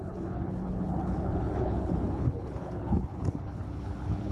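Light helicopter flying past, a steady low drone from its turbine and rotor, with some wind on the microphone.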